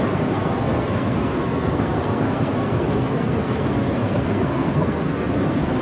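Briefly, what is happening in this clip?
Steady rush of a hill stream's flowing water.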